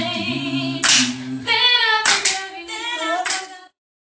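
A cappella gospel quartet singing in harmony while clapping, with a clap about every second. The low voice drops out partway through and the higher voices fade out near the end.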